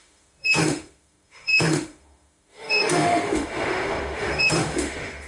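Computerized embroidery machine beeping four times, each beep with a short burst of mechanical noise, its drive running with a steady whir and low hum from about two and a half seconds in.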